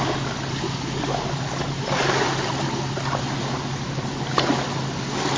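Steady outdoor water-and-wind noise with a low, even hum underneath and a few faint clicks.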